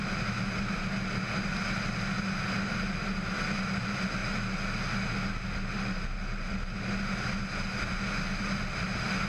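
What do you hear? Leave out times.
Steady wind and road noise of a VW Tiguan driving along at a constant speed, with an even low drone, picked up outside the car by a camera suction-mounted on the hood.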